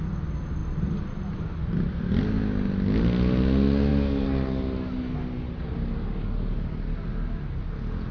walking in the Street, Through the market, Traffic sound
Yangmei District, Taoyuan City, Taiwan, 18 January, 12:25